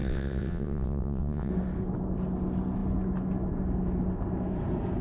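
A steady low motor hum under wind rumble on the microphone, the hum fading out about four and a half seconds in, with a few faint ticks.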